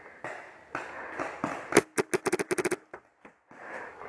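Paintball marker firing a rapid string of about eight shots in under a second, two seconds in, with one more single crack near the end.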